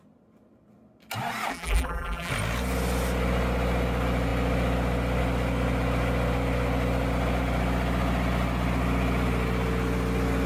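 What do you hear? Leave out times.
A few faint clicks.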